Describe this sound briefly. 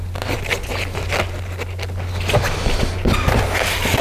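Kayak skin fabric being handled and pulled during hand-stitching of the cover: irregular rustling and crinkling with scattered small clicks, over a steady low hum.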